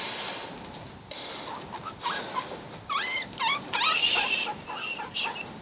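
Guinea pigs squeaking: a quick run of short, high squeaks that slide up and down in pitch, about halfway through, with fainter chirps before and after.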